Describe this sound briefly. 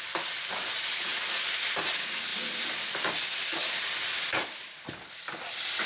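Beef stir-frying in a steel wok over high heat: a steady loud sizzle.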